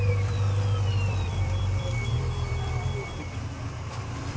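Heavy diesel engine of a wheeled combine harvester running hard under load as it churns through deep mud, its note shifting about two seconds in. A high beep repeats rapidly for about two seconds over it.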